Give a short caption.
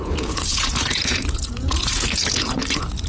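Close-miked slurping and chewing of instant noodles.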